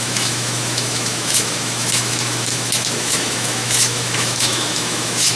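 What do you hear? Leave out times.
Kitchen knife working the skin off a small bluegill fillet on a plastic cutting board: irregular small clicks and taps of the blade against the board and skin, over a low steady hum.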